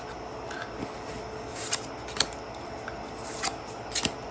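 Pokémon trading cards sliding and flicking against each other as they are moved one by one through a hand-held stack: about half a dozen short, faint swishes and ticks.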